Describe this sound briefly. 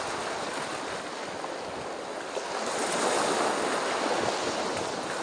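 Black Sea waves breaking and washing up on the shore.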